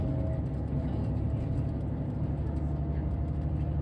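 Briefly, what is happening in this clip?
Diesel railcar running at speed, heard from inside the carriage: a steady, loud low rumble of engine and running gear.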